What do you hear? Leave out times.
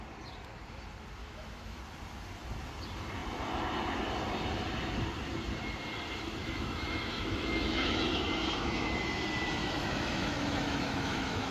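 Airbus A321neo's Pratt & Whitney PW1100G geared turbofans at approach power as the jet passes low overhead.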